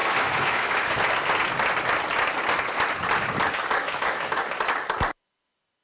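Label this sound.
audience applause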